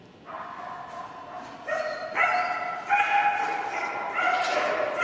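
Dog giving high-pitched, excited yips and whines while running an agility course, starting about half a second in. The cries are held and run into one another, stepping up and down in pitch and growing louder.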